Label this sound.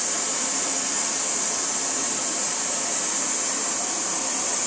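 hiss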